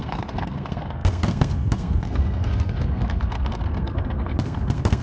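Fireworks going off in quick succession: a dense run of sharp pops and crackles over a continuous low rumble of booms.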